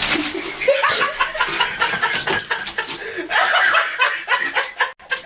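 A person laughing in short, repeated bursts.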